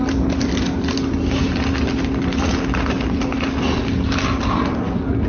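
Kitchen knife tapping on a plastic cutting board as bell peppers are sliced, a run of quick irregular clicks, with a small plastic wrapper crinkling, over a steady low hum.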